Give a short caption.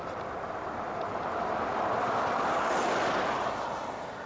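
A vehicle passing on the road.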